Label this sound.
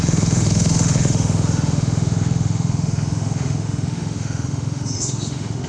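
vehicle engine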